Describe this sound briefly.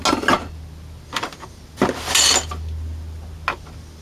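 Metal muffin tin being handled as cast resin orgonite pucks are knocked out of it.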